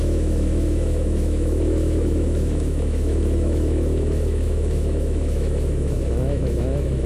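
Motorcycle engine running steadily while the bike rides along, heard loud from on the bike.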